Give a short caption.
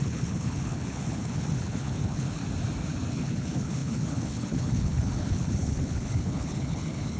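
Wind blowing across the microphone: a steady low rush of noise.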